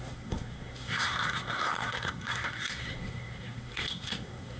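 Paper planner stickers being peeled off their sheet and pressed onto a planner page: a papery rustling stretch about a second in, then a few sharp light clicks.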